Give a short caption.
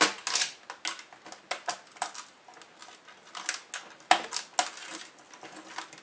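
Scattered clicks and taps of small laptop parts and screws being handled.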